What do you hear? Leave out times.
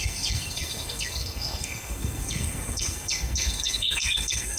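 Songbirds chirping and calling on and off.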